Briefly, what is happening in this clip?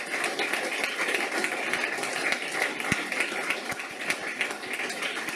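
Audience applauding.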